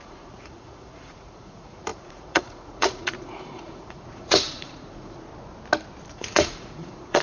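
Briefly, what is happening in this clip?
Axe chopping into wooden poles: sharp single strikes, four in quick succession, a pause.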